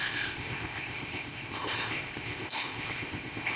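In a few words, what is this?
stirring spoon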